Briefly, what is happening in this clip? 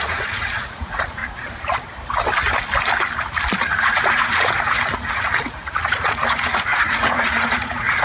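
Dog splashing through shallow pond water.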